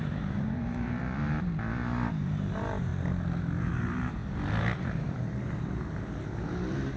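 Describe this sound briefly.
Motocross dirt bikes' engines revving and passing one after another around the track, the pitch rising and falling with each throttle change. Several bikes go by loudly close up.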